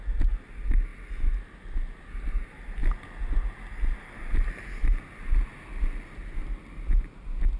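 Walking footsteps, about two a second, each one a dull thump on the body-worn camera. A car passes on the road, its tyre hiss swelling and fading about halfway through.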